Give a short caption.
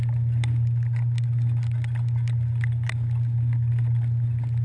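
Ferry engines droning steadily at a low, even pitch, with scattered light ticks over the drone.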